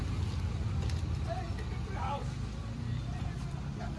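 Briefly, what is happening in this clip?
Road traffic.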